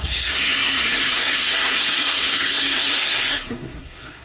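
Kitchen tap running in a steady stream into a dish, filling it with water to soak it so the leftovers don't dry on. The water cuts off about three and a half seconds in.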